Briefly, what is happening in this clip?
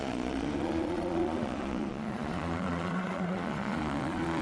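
Performance-car engines revving and accelerating hard along a street.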